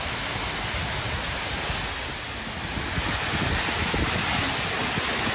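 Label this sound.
waterfall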